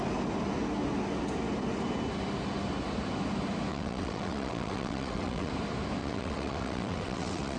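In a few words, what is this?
train station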